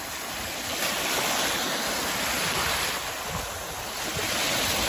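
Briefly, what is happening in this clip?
Small waves breaking and washing up the sand.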